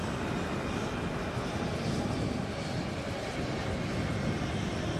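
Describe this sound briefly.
Sikorsky S-76 helicopter on the ground with its rotors turning: a loud, steady rush of turbine and rotor noise. A thin whine in it falls slowly in pitch as the rotors wind down.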